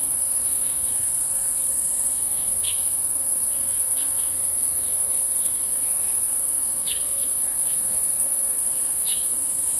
埔里鎮桃米里, Nantou County, Taiwan - Beneath fruit trees
Birds singing, Insect sounds, Bee's voice
Zoom H2n MS+XY
12 August 2015, ~06:00